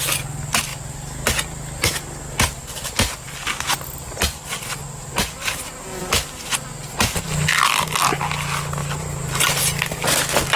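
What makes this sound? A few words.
chopping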